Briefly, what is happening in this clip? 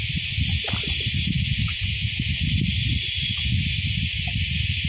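Steady high-pitched hiss, with irregular low rumbles and short soft knocks on the microphone.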